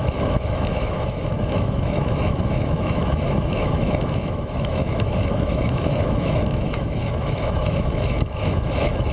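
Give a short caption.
Steady wind rush and road rumble of a road bike riding at speed, picked up by a handlebar-mounted GoPro, with a few short knocks from bumps in the ride.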